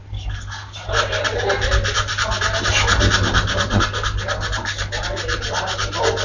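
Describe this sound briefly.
Fast, even back-and-forth abrasive rubbing strokes on bamboo root as it is shaped by hand for a hulusi.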